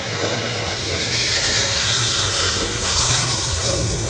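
Eurofighter Typhoon's twin EJ200 turbofan engines at landing power on final approach, the jet rushing past with a whine that falls in pitch from about a second in. Faint air-traffic radio chatter is heard underneath.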